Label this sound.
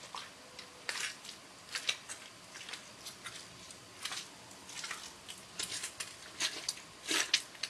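footsteps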